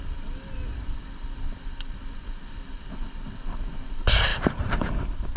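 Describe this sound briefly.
Wind buffeting the microphone over the rolling of a mountain bike on hard sand, a steady low rumble.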